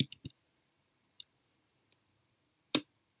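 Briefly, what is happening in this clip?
Typing on a computer keyboard: quick bursts of key clicks.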